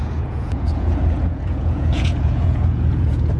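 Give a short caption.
Car door handle pulled and its latch releasing.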